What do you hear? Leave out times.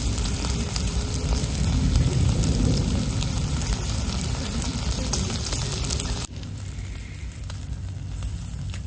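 Marinated meat sizzling on a small grill over glowing charcoal, with sharp crackles and pops.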